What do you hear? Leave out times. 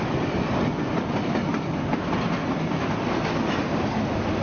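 Empty freight well cars rolling past at close range: a steady rumble of steel wheels on rail with occasional clacks over the rail joints.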